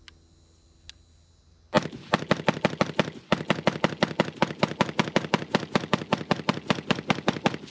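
Diamondback DB15 AR-15 rifle in 5.56 firing a long, rapid string of semi-automatic shots, about six a second, starting about one and a half seconds in and stopping abruptly near the end.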